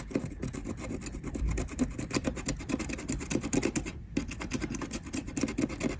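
Quick, scratchy strokes of the tip of a pair of side cutters scraping solder mask off a calculator's circuit board where it looks corrosion-damaged, with a brief pause about four seconds in.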